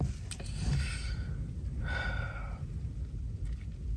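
A man breathing out heavily in two long sighs, over a steady low rumble, with one sharp click near the end.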